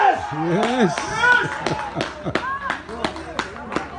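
Spectators at a football match shouting in excitement, then a few people clapping in sharp, irregular claps, several a second, from about a second in.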